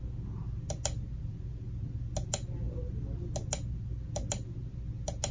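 Computer mouse clicking: about six quick paired clicks, roughly one pair a second, as each next listing photo is brought up.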